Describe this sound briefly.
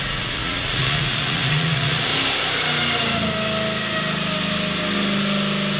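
Pontiac 455 H.O. V8 with cast iron round-port heads, a mild hydraulic roller cam and FAST EZ-EFI 2.0 fuel injection, running on an engine dyno.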